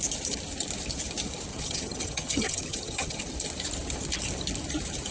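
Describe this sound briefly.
Paperback book being held and handled on a bed: faint, irregular small clicks and light rustling of the cover and pages.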